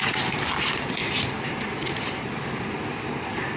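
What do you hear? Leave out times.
Divination cards being handled and laid down on a table.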